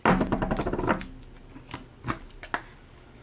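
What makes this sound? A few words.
handling noise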